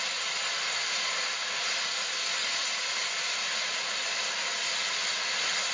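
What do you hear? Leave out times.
SECR C Class 0-6-0 steam locomotive standing in steam, with a loud, steady hiss of escaping steam that hardly varies.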